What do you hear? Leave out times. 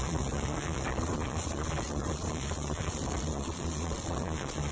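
Wind buffeting the microphone of a phone on a motorboat underway at speed, over the steady rush of the boat and its motor.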